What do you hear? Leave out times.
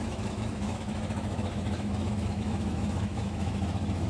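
Big-block Chevy V8 in a 1981 Malibu drag car running at idle.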